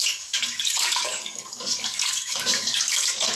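Water splashing and sloshing in a stainless steel bowl as hands swish a peeled egg through it, a few light splashes at first, then dense, irregular splashing from about half a second in.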